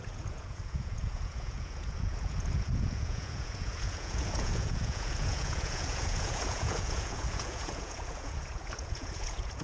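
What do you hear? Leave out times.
Shallow river riffle rushing and splashing around a kayak's hull, with occasional paddle strokes in the water, under a steady low rumble of wind on the microphone.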